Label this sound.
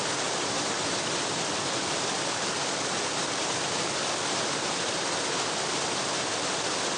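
noise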